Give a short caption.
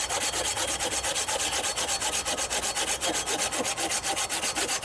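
Silky Pocketboy folding hand saw cutting through a red oak stick.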